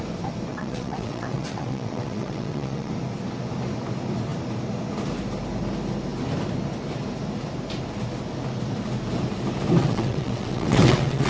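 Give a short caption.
Scania K320IA city bus heard from the driver's cab while driving: a steady engine and road drone.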